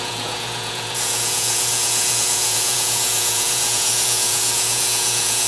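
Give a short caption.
Work Sharp Ken Onion Edition powered belt knife sharpener running steadily at its slowest speed for deburring passes.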